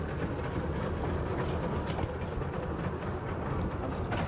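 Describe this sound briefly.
Steady low rumble aboard a small fishing boat out on open water.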